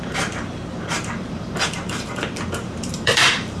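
Kitchen scissors snipping through a banana leaf: a few short, sharp crisp cuts spaced out over the seconds. About three and a half seconds in, one louder, longer noise.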